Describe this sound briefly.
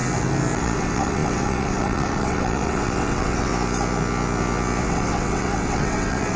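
Electric hair clipper buzzing steadily as it cuts hair over a comb.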